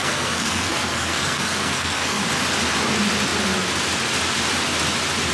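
Steady hissing rumble of a model train running along its track, with a faint murmur of voices underneath.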